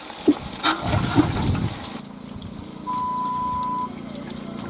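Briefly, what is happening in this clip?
Fish deep-frying in hot oil in an iron kadai: a steady sizzling hiss with scattered crackles and pops.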